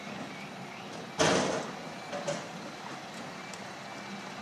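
Scania road train's air brakes letting off a sharp hiss of compressed air about one and a half seconds in, fading over half a second, with a shorter puff about a second later. The truck's diesel engine runs steadily underneath.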